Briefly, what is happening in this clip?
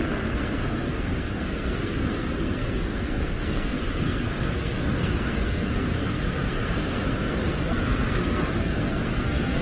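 Surf breaking and washing on the shore under strong wind, with wind buffeting the microphone.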